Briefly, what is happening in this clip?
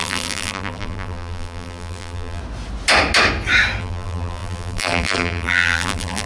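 Hand tools tightening the bolts of an aftermarket panhard bar.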